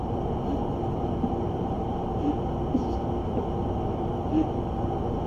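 Steady room hum with a few faint even tones running through it, broken by a couple of small soft ticks.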